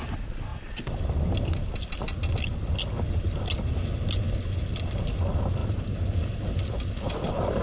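A steady low rumble on a small boat at sea, with a few faint light clicks as a lure's hooks are worked free from a giant trevally's mouth.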